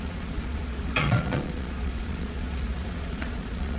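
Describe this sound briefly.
Metal spoon stirring diced pork offal and bell peppers in a sizzling metal frying pan, with a few sharp clinks of the spoon against the pan.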